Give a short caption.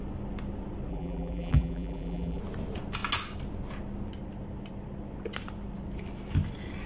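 Scattered light clicks and taps of small tools and a circuit board being handled.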